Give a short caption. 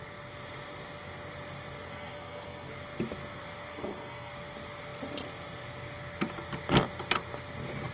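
Scattered sharp clicks and knocks from an RV baggage compartment door and its latch as the door is pushed shut, pressed and lifted open again, over a steady low hum. The latch is not quite catching on the door jamb.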